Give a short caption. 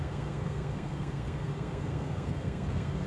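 Roll-off truck's diesel engine running steadily at low revs.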